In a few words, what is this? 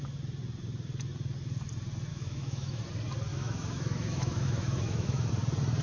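engine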